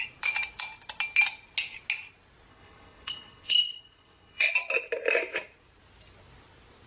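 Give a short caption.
Drinking glasses clinking as they are handled and tapped with a spoon.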